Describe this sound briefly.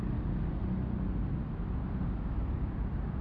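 Steady road traffic from a busy road and the elevated expressway over it: a continuous low rumble of passing cars and trucks that never lets up.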